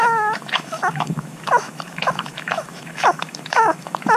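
Twelve-day-old Shar Pei puppies squeaking while nursing: one held whine at the start, then a string of short, high squeaks that each drop in pitch.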